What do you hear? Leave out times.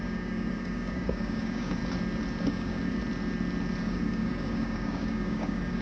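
Steady electrical hum and hiss of an old camcorder recording.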